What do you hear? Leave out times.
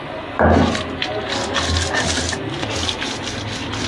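Stone grinding roller (batta) working boiled dal and chicken on a stone sil slab.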